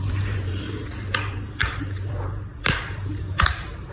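Silicone pop-it fidget toy being pressed, its bubbles popping with sharp clicks: five pops at uneven intervals, the last two in quick succession.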